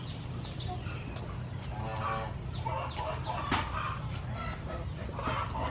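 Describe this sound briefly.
Free-range chickens clucking and calling in short, scattered bursts over a steady low rumble.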